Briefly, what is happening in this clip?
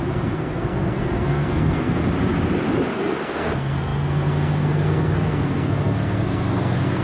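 Road traffic: cars and motorcycles driving past with their engines running.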